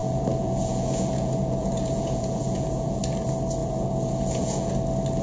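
Steady machine hum with soft swishes every second or two as a flat mop slides over a polished tile floor.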